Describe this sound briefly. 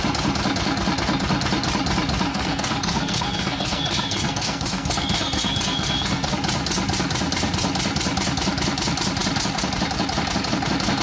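Field Marshal Lister-type single-cylinder diesel engine running steadily with an even, regular beat, being tried under load.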